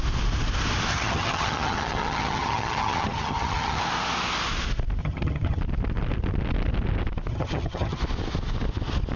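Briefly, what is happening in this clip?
A motor-driven buffing wheel runs with a steady low rumble.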